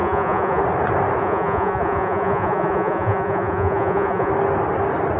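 Steady outdoor rumble with a constant hum running through it, unchanging throughout.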